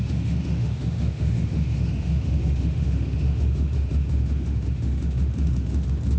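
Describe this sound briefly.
LS6 5.7-litre V8 in a swapped Mazda RX-7 idling steadily, a deep, even exhaust rumble.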